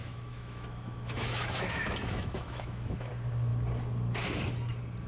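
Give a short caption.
Dumpster debris being shifted by hand: a length of pipe and boards dragged and pushed among trash bags, giving several bursts of scraping and rustling. A steady low hum runs underneath.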